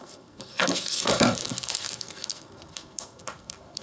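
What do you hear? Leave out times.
Diamond painting drills being poured from small plastic bags into a small glass jar: the crinkle of the bags and the rattle of the tiny resin drills, coming in repeated bursts.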